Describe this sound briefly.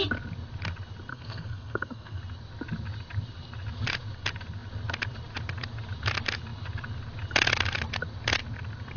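A Maruti Suzuki Vitara Brezza crawls over a rough dirt road: a low steady rumble of engine and tyres, broken by knocks and rattles as it goes over bumps.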